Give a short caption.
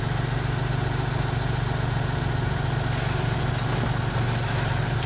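A steady low mechanical hum, like a small engine or motor running.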